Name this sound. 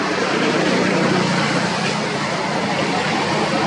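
rustling leaves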